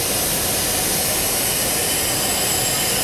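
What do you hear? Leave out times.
Machining centre running: a loud, steady rushing noise with faint high steady whines, unchanged throughout.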